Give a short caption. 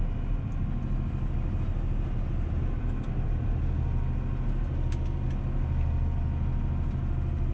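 Valtra tractor's diesel engine running steadily under load, heard from inside the cab, as the tractor drives back and forth compacting a silage pile.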